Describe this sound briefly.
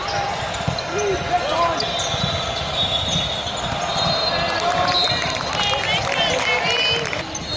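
Indoor volleyball in a large sports hall: the ball being struck and bouncing, with voices of players and spectators throughout.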